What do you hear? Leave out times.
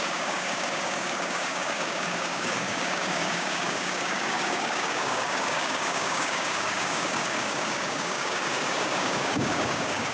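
Water flowing through a large round culvert pipe, a steady rushing hiss echoing in the tube.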